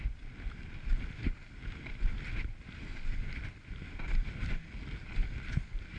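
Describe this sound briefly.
Skis hissing through snow while wind rushes and buffets over a head-mounted camera's microphone.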